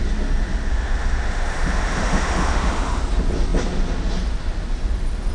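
Steady low rumble inside a car's cabin from the running car, with a rushing noise that swells and fades about two to three seconds in.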